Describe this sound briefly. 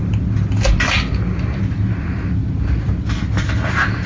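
Harbor Breeze Whitestar ceiling fan motor running with its blade arms removed, a steady low hum.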